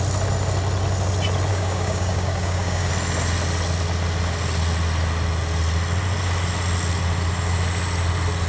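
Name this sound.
dump truck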